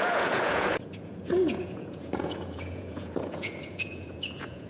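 Crowd applause that cuts off suddenly about a second in. Then a tennis rally on a hard court: sharp racket-on-ball strikes about a second apart, with a few short high squeaks.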